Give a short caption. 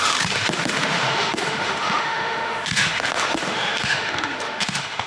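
Aerial fireworks shells bursting, dozens of sharp bangs at irregular intervals, over continuous crowd voices and shouts.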